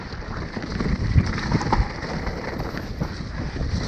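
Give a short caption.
Mountain bike descending a dirt and leaf-covered singletrack at speed: tyres rolling over the ground and the bike rattling and knocking over bumps, under a steady rush of wind noise on the microphone.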